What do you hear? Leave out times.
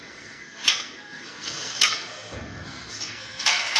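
Metal clanks of a bumper plate and collar being handled on a steel barbell sleeve.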